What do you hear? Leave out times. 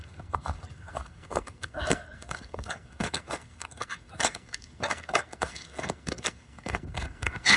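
A thin metal pick scraping and prying caked grease and grime from around a motorbike's front sprocket: irregular small scratches and clicks.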